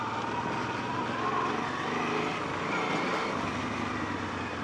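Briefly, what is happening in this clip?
Honda XL650V Transalp's V-twin engine running as the motorcycle is ridden along a rough dirt track, its note rising and falling with the throttle.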